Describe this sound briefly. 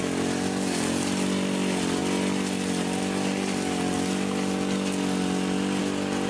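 Troy-Bilt walk-behind gas lawn mower running steadily while cutting tall, thick grass.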